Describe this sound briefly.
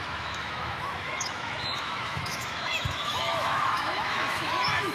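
Indoor volleyball play in a big multi-court hall: the ball being struck and players moving on the court, under a steady din of players' calls and spectator chatter.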